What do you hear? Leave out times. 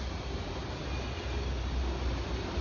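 Autorack freight cars of a passing freight train rolling by, their steel wheels running over the rails with a steady, continuous noise.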